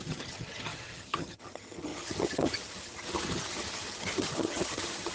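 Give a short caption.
Pork ribs sizzling on a gas grill.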